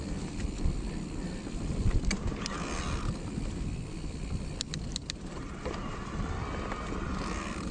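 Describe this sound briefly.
Electric mountain bike rolling over a rough, stony and leaf-covered forest trail: continuous tyre noise and rattling of the bike over bumps, with a steady low rumble.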